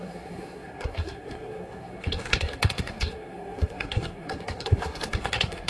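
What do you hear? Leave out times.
Computer keyboard being typed on.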